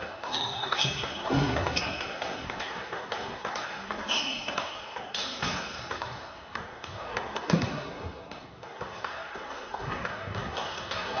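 Table tennis rally: a celluloid-type plastic ball clicking off rubber paddles and bouncing on the table in quick alternation, as one player blocks the other's forehand attacks. A few short high squeaks sound between the hits.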